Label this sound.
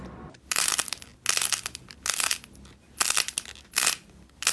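clay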